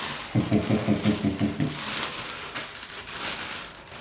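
Clear plastic bag crinkling and rustling as a statue part is handled and unwrapped from it, with tissue-paper rustling near the end. A man's voice briefly murmurs, without words, from about half a second to two seconds in.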